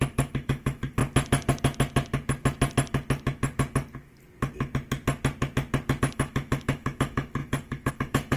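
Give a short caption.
A white mallet tapping a small steel beveler into damp, cased leather on a marble slab, beveling along a tooled leaf stem.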